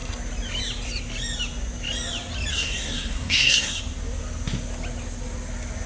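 Birds calling: a run of quick chirps that rise and fall in pitch, with a louder flurry of calls about halfway through.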